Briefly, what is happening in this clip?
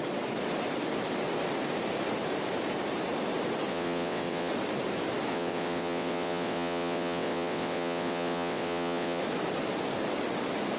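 River rapids rushing steadily, white water pouring over rocks in a loud, unbroken roar.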